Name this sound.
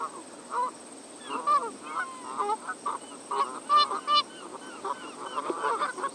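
goose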